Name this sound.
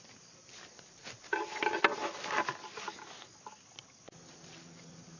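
wood chopping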